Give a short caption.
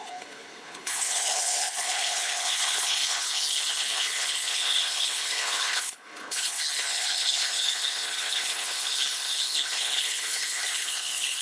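Electric jigsaw cutting a circle out of a wooden board, its blade buzzing through the wood in two long runs with a brief break between them.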